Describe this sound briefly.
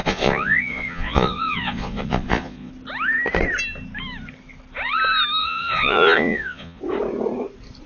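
Young kittens mewing over and over, short high cries that rise and fall in pitch, with frequent sharp clicks and knocks between them and a faint steady hum underneath.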